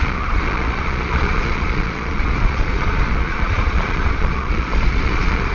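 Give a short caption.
Kiteboard planing through choppy sea water, a steady rushing hiss of spray, with wind buffeting the GoPro Hero3 Silver as a low rumble.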